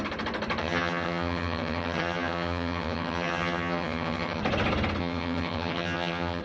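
Toy tractor's small motor running steadily with a fast rattling buzz that swells and dips about once a second.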